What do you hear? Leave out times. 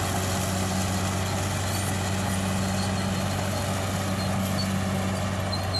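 Crawler bulldozer's diesel engine running under load as the blade pushes soil.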